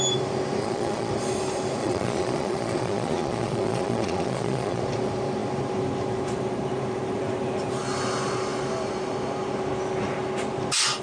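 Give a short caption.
DQ class diesel-electric locomotive hauling a loaded ore train: a steady engine drone with wheel and rail noise and a constant whine held throughout.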